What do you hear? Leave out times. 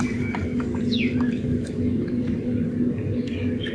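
Small birds chirping and calling on and off over a steady low background hum, with a few brief sharp sounds scattered through.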